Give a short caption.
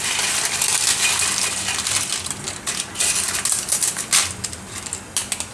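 Brittle pieces of papad being pushed and slid off a steel plate into a pot of yogurt curry.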